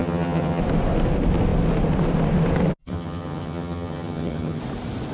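Coleman Water Wizard 2.0 touchless car wash applying triple foam, heard from inside the car's cabin: a steady rush of spray hitting the body and glass over a low steady hum. The sound cuts out for an instant about two and a half seconds in and then goes on a little quieter.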